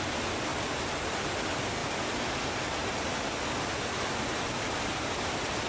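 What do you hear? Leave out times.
Flowing water rushing steadily, like a stream or small waterfall, an even hiss with no breaks or distinct events.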